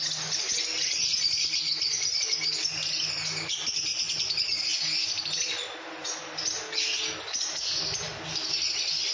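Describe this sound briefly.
A flock of caged lovebirds chattering nonstop with shrill overlapping chirps and twitters.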